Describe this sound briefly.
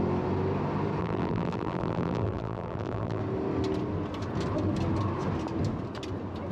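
Engine of the tuned first-generation Porsche Cayenne heard from inside the cabin under acceleration.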